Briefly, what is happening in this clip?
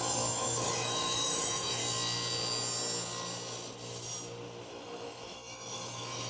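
A loud, steady, harsh rasping noise like a saw or power tool.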